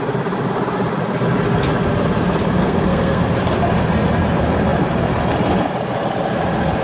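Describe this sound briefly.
Diesel railbus engine running steadily at standstill, a constant mechanical drone.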